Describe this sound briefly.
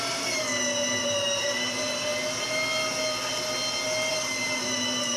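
Electric meat grinder running as it grinds pork and beef, a steady motor whine.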